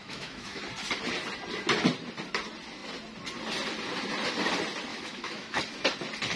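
Plastic crates knocking and clattering as they are pulled from a scrap pile and tossed together, with a handful of sharp knocks.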